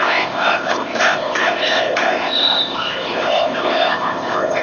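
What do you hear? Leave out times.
Indistinct chatter of many spectators in a large hall.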